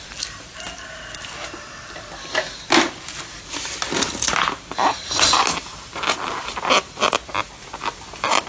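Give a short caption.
Latex balloons handled and rubbed by hands, with scissors snipping at a balloon's tied neck: an irregular string of short rubbery scrapes, crinkles and clicks.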